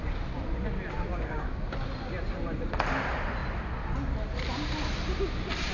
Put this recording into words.
Guard ceremony, Tourists, Sony PCM D50+ Soundman OKM II